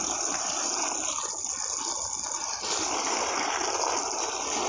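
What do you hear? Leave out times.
Water gushing steadily onto plants as they are watered.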